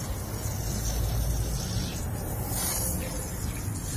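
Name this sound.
foam sprayer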